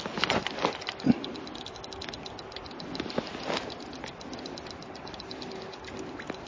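Fast, steady ticking throughout, with a few louder short sounds in the first second or so and again near four seconds.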